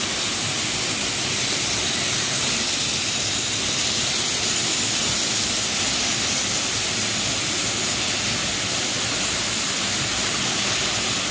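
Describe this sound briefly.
Several Märklin HO model trains running at once on grey metal track, their small electric motors and metal wheels making a steady whirring, rolling noise.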